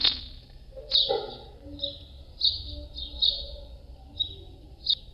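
House martins calling from their mud nests: a series of about nine short, high chirps, unevenly spaced.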